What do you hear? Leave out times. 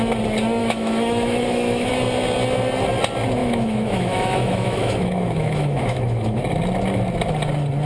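Honda Civic rally car's B20 four-cylinder engine heard from inside the cabin, driven hard through a stage.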